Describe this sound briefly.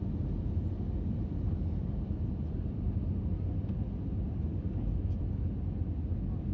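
Steady low roar of a jet airliner's turbofan engines and rushing air, heard from inside the passenger cabin while the plane descends to land.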